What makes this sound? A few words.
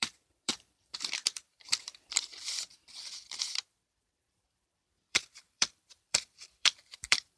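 pen stabbing paper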